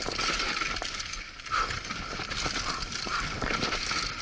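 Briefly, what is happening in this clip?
Mountain bike rolling fast down a rocky dirt trail: tyres crunching over loose stones and gravel, with a constant clatter of small knocks and rattles from the bike.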